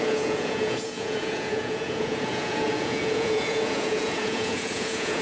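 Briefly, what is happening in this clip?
A CSX double-stack intermodal freight train's container well cars rolling steadily past, with continuous wheel-on-rail noise and a steady tone running through it.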